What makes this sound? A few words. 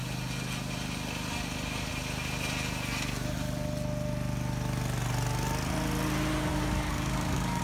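riding mower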